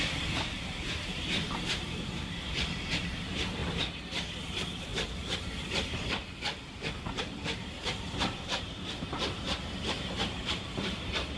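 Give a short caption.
Steam-hauled train of passenger coaches rolling past at low speed, its wheels clicking rapidly and regularly over the rail joints.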